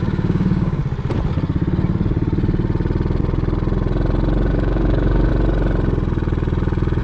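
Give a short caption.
A small ATV's engine running steadily as the quad is ridden, heard from the rider's seat. Its note changes a few times as the throttle varies.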